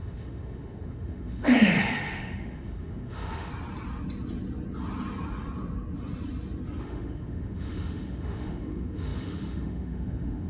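A lifter's loud, falling grunt of effort about one and a half seconds in as he drives a 120 kg back squat up out of the bottom, followed by about five heavy breaths while he stands under the bar.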